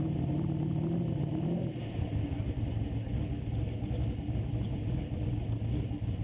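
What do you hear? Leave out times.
A car engine running at low speed, heard close up from its own hood.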